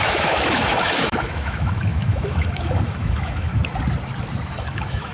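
River water splashing and sloshing, loudest for about the first second, then settling into a softer, steady wash of moving water.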